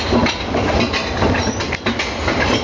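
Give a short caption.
Alpine coaster cart running down its steel rail track, its wheels keeping up a steady, rapid clatter.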